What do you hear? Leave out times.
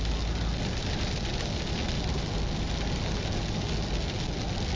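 Loaded semi truck driving on a wet highway, heard from inside the cab: a steady low engine and road rumble with rain on the windshield.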